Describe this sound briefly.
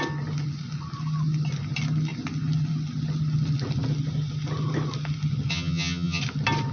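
Sliced garlic and shallots sizzling in hot oil in a wok while a metal spatula stirs them, scraping and clicking against the pan.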